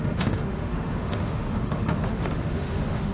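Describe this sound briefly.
Steady low outdoor rumble of a city, with a few sharp taps of footsteps on paving stones coming up close.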